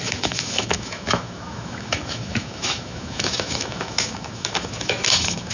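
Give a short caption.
Trading cards being handled with scattered light clicks and taps.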